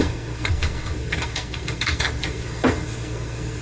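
Typing on a computer keyboard: a quick run of key clicks, with one louder click a little before three seconds in.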